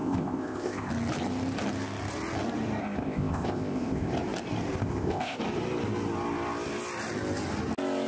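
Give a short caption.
Muscle car engines revving hard while tyres spin and squeal in burnouts and donuts.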